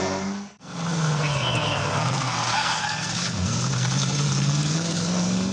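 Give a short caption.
Several classic competition cars, a Peugeot 205 rally car and a BMW 3 Series among them, driven hard up a hillclimb one after another in short clips. Their engines rev high, the pitch dropping into bends and climbing again through the gears.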